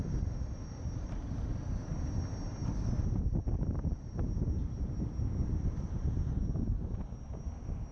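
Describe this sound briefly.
Wind buffeting the microphone and tyre rumble from a Gotway electric unicycle riding over pavement, loud and gusty, with a thin steady high-pitched whine throughout.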